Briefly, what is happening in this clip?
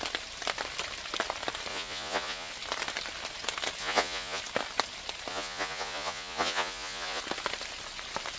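Steady rain, with many close drops ticking sharply, heard from under a tarp.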